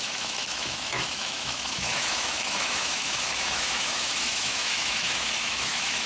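Diced chicken and onion sizzling in oil in a nonstick frying pan over high heat, stirred with a plastic spatula. There is one sharp knock about a second in, and the sizzling and stirring grow a little louder from about two seconds in.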